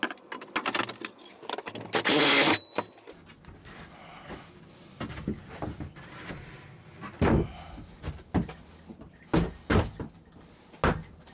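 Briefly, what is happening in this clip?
Sheet plywood being handled and set down in a tub alcove.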